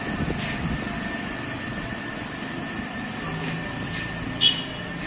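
A steady low mechanical rumble from an unseen motor, with a faint steady high whine and a few light clicks.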